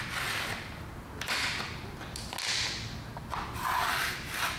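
Pencil scratching along a plywood sheet as a line is drawn against a wooden batten, in short strokes broken by a few sharp clicks, the loudest near the middle.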